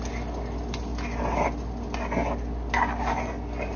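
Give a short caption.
Spoon stirring a pot of gumbo and scraping roux down off the pot's sides: faint, irregular scrapes and swishes of liquid, a few a little louder, over a steady low hum.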